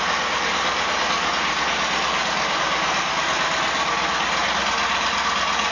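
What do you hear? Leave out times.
2006 Yamaha Roadliner S's V-twin engine idling steadily through its aftermarket Cobra exhaust pipes: loud, even firing pulses.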